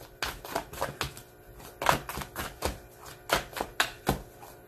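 A deck of Spirit Animal Oracle cards shuffled by hand: a string of soft, sharp card slaps and flicks, about three or four a second, unevenly spaced.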